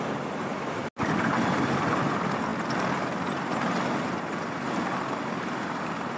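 CH-53E Super Stallion helicopter running on the ground with its three turboshaft engines and rotors turning during hot refuelling: a steady, dense roar. It drops out for an instant about a second in, then carries on slightly louder.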